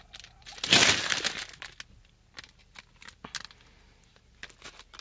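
Small foil Doritos chip bag crinkling as it is handled: one loud rustling crunch about a second in, then scattered soft crinkles and ticks.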